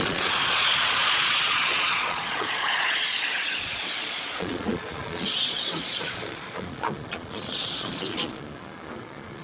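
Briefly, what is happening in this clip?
Steam locomotive hissing steam while standing.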